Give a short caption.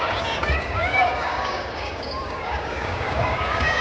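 Basketball game heard in a gymnasium: a ball bouncing on the hardwood court amid players' and spectators' voices calling out, with no commentary.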